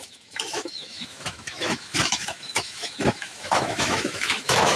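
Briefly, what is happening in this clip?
Irregular swishing chops and rustling as a razor-sharp hand-held bladed tool (a 'penado') slashes through brush and vegetation. The strokes come unevenly, some sharp and loud, with crunching and rustling of cut plants between them.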